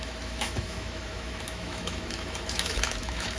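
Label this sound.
room hum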